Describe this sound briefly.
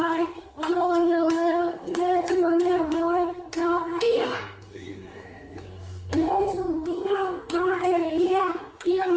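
A young boy's voice through a microphone, reciting in a steady, chant-like rhythm.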